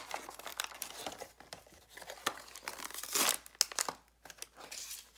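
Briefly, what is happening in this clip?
Thin cardboard packaging torn open by hand, with irregular tearing and crinkling of the box and the clear plastic tray inside.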